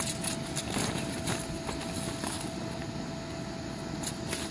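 A puppy's paws knocking and scuffling on the vinyl of a partly deflated inflatable bounce house: a few scattered knocks, the loudest about a second in, over a steady low hum with one faint constant tone.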